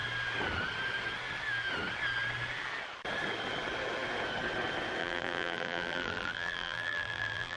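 Rotary hammer drill boring into a wall: a steady motor whine over a rough hammering rattle, the pitch dipping briefly now and then as the bit bites.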